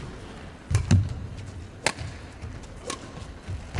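Badminton rally: rackets strike the shuttlecock with sharp cracks about once a second, with dull thuds of the players' footwork on the court between them.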